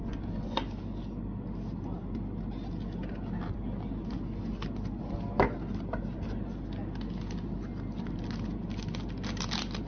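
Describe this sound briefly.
Fan kit packaging being handled and opened: plastic and paper crinkling and rustling.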